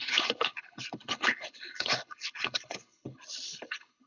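Trading cards and their box being handled by hand: an irregular run of short clicks, taps and scrapes of cardboard and plastic as the box is opened and the cards are slid out.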